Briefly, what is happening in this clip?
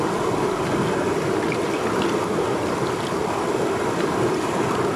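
Mountain river rapids: white water rushing and splashing over rocks, heard close up as a steady rush, with a few brief higher splashes.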